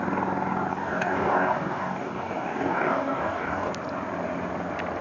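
A steady engine drone, with an even hum that holds its pitch.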